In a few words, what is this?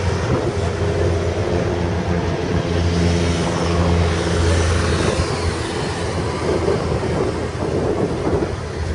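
aircraft engine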